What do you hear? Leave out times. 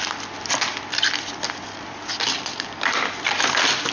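Thin plastic wrappers crinkling and rustling in the hands as a candy packet and a wrapped picture card are handled, in irregular crackles.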